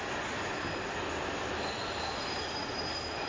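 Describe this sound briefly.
KiHa 40 series diesel railcar train moving slowly along a station platform, its diesel engine running under a steady rumble of rail noise.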